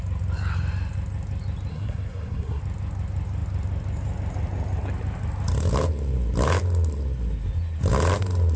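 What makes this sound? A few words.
car exhaust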